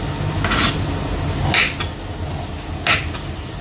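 Two short, sharp clicks about a second and a half apart, over a quiet room background.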